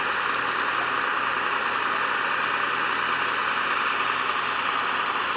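Diesel engine of a road-rail excavator running steadily, heard as a low hum under a steady hiss.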